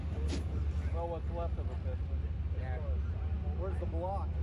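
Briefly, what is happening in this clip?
Muffled voices of people talking over a steady low hum.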